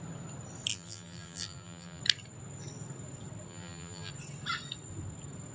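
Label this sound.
peanut shells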